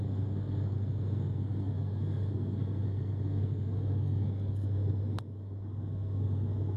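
Cabin noise of an ATR 42-500 turboprop heard right beside its six-bladed propeller: a loud, steady drone with a strong low hum. About five seconds in, a single click sounds and the drone briefly drops in level, then builds back.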